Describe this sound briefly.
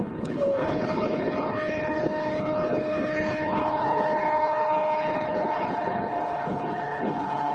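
Several ship and boat horns sounding together in long, overlapping blasts, a welcome salute to the arriving training ship.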